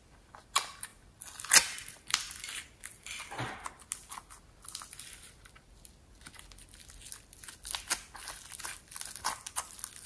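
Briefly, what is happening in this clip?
Green floam (slime packed with tiny foam beads) crackling and crunching as fingers pull it from its plastic container and squeeze and press it down.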